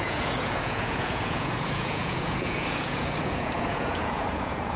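Steady street traffic noise, a continuous low rumble of vehicles on a town street.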